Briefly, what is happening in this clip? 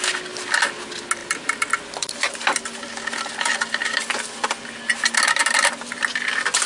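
Metal cover of a Tektronix 465 oscilloscope being lifted off and the instrument handled and turned over.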